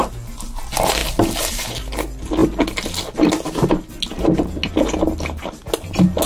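Close-miked ASMR eating sounds: a person biting into a slice of corn-topped pizza and chewing a large mouthful, with many short irregular crackles and mouth smacks.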